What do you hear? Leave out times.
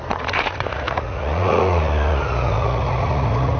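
Suzuki Skywave 250 scooter's single-cylinder four-stroke engine.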